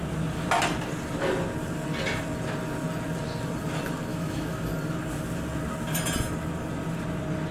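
Restaurant kitchen clatter over a steady hum: chicken frying in a skillet on a gas range, with several clinks of metal pans and utensils, the sharpest about half a second in, and a short rattle near the end.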